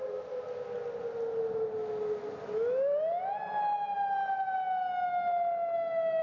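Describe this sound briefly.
Civil-defence tsunami warning siren wailing, sounded for a major earthquake: its pitch rises quickly.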